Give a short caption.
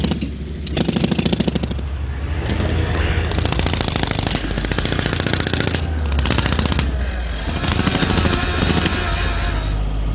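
Hand-held jackhammer hammering concrete pile heads in a fast, steady rattle of strokes, with a few brief stops.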